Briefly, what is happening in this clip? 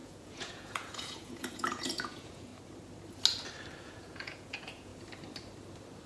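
Handheld lever citrus squeezer pressing lime halves over a glass: faint squishing and dripping of juice, with a few sharp clicks and knocks as the press is opened, reloaded and clamped shut.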